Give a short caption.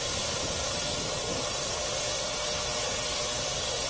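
Eurocopter EC135-type air ambulance helicopter on the ground with its turbine engines running, main rotor turning slowly at idle. A loud, steady turbine whine over a rushing hiss, holding the same pitch throughout.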